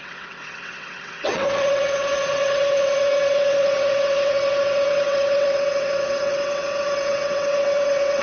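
Small brushed DC motor of a toy borewell drilling rig switched on about one and a half seconds in: a high whine that climbs quickly to a steady pitch, runs for about seven seconds, then drops in pitch as it winds down near the end. Before it starts, a fainter steady hum.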